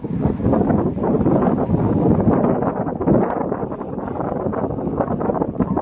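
Wind buffeting a camera microphone, a loud, uneven rumbling rush that rises and falls throughout.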